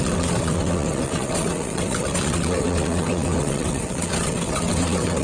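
Ford F-350 truck engine idling steadily, cold on its first run after a tune-up with new spark plugs and plug wires, with a water pump that the owner calls a little noisy.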